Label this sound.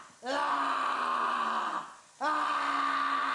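scream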